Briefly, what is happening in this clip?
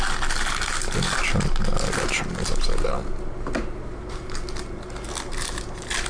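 Trading-card pack wrappers crinkling and tearing open.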